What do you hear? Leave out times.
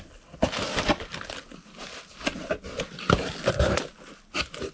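Cardboard shipping box being opened by hand.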